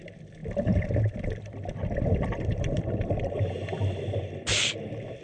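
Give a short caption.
Scuba diver's exhaled bubbles gurgling out of the regulator underwater.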